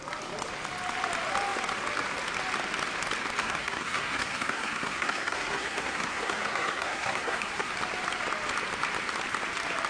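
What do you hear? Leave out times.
Concert-hall audience applauding steadily, with a few voices calling out here and there.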